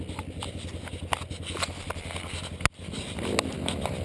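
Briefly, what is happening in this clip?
Pit bike engine running and revving up and down again and again, with a few sharp knocks from the camera being handled.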